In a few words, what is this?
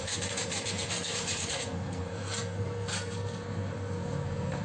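packet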